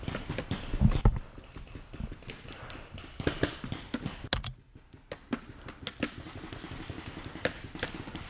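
Paintball markers popping at irregular intervals across the field, scattered single shots and short strings, with a few sharper cracks close by, one of them loud near the middle. A heavier low thump about half a second in.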